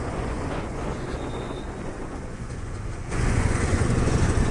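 Engine and road noise from a moving vehicle, a steady rumbling noise that grows louder about three seconds in.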